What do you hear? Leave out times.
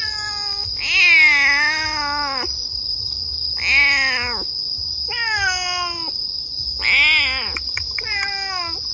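Black stray cat, freshly spayed and confined in a wire trap cage, yowling: a string of about seven long, wavering cries that drop in pitch at their ends.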